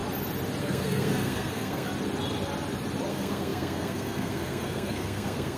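City street ambience: a steady hum of traffic, with people talking in the background.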